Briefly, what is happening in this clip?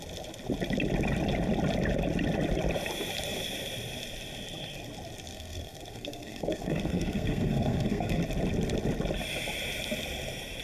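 Scuba diver breathing through a regulator underwater.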